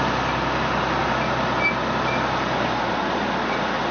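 Steady road and engine noise inside the cab of a Dodge Ram dually pickup carrying a truck camper, driving along at speed. A few faint short high chirps sound over it, and the low hum thins a little after about three seconds.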